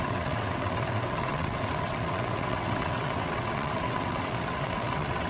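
Sewing machine running steadily at speed, stitching free-motion quilting with a darning foot; a continuous motor hum with a thin steady whine.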